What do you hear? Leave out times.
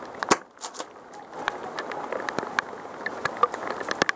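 Heavy rain: a steady hiss with raindrops striking the camera and gear close by as irregular sharp ticks, a few louder than the rest.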